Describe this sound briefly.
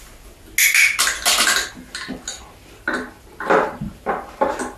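Dog nosing about inside a wooden search box.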